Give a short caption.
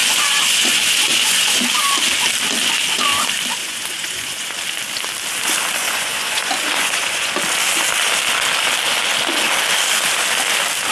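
Chickens clucking in short calls now and then over a steady hiss.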